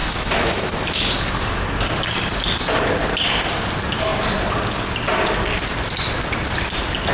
Veterinario, Punto Franco Nord, Trieste, Italy - drops on barrels
former stables building and veterinary, Punto Franco Nord, Trieste. drops falling from the ceiling into a feeder and on empty barrels.
(SD702, AT BP4025)
11 September 2013, ~16:00